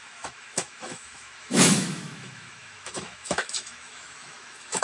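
Cardboard helmet box and its packaging being handled and opened by hand: a series of sharp clicks and crinkles, with one loud rustling thump a little under two seconds in, and more clicks near the end.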